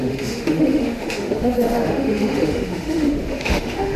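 Several visitors' voices talking at once in a murmur, echoing in a rock cave, with a short sharp knock near the end.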